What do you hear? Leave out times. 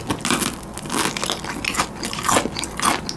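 Bites into and chewing of Kyochon Rice Chicken, a very crispy rice-coated fried chicken drumstick.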